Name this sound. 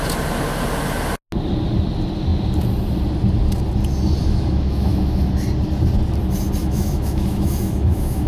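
car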